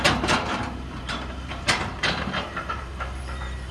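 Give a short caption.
Komatsu PC200 excavator's diesel engine running under load.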